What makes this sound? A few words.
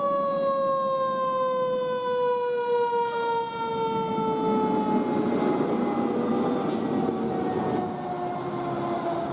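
fire truck siren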